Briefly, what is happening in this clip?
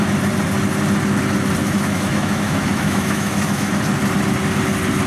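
Rice combine harvester running steadily while harvesting: a constant engine drone with a steady low hum.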